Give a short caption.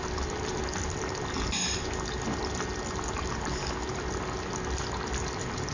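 Chicken curry gravy simmering in a frying pan, a steady bubbling hiss as the sauce reduces.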